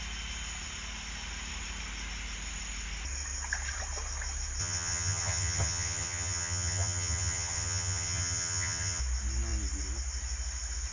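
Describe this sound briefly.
Forest insect chorus: a steady, high-pitched buzzing with a fine pulsing rhythm.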